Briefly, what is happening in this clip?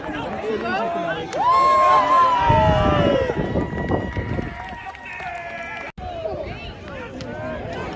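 Voices of players, coaches and onlookers at an outdoor football practice.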